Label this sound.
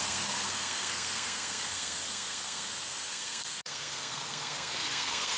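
bus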